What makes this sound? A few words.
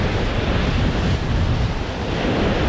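ocean waves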